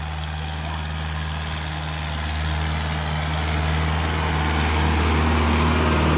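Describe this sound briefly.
Kubota 50 hp tractor's diesel engine running steadily under load as it pulls a tillage implement through soil.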